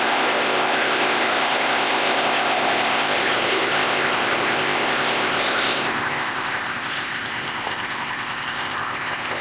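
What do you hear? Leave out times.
Woodland Mills portable band sawmill's gas engine running under load while the band blade cuts through a Douglas fir log.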